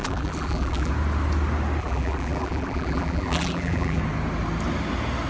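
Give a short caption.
The 2.2 hp engine of a Kubota MIDY TMA20 mini tiller running steadily at low speed.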